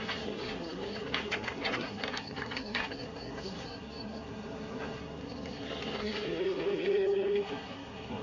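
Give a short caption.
Mini excavator running steadily.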